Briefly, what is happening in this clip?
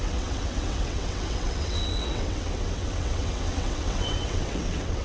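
Robotic palletizing line for 5-litre PET water bottles running: a steady machinery drone with a low hum and hiss from the robot arm and conveyors.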